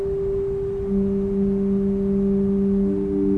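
Grace Cathedral's Aeolian-Skinner pipe organ playing a quiet, slow passage of sustained notes with almost pure tones: one note held throughout, a lower note joining about half a second in and a third entering near the end to build a chord.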